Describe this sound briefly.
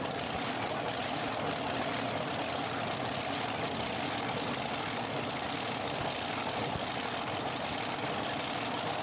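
Engine idling steadily, a constant drone with no revving.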